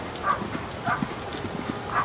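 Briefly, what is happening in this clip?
Hoofbeats of a ridden horse cantering on soft dirt arena footing: a continuous run of soft, dull beats.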